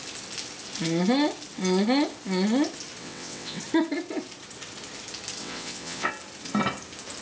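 Crawfish fritters frying in hot oil, a steady sizzling crackle. Early on a voice makes three short wordless sounds, and a few clinks come later as a lid is set on the pot.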